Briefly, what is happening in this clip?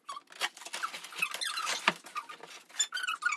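Large cardboard box and its packing being pulled and worked open by hand: cardboard and packing rubbing and scraping, with many squeaks and sharp clicks.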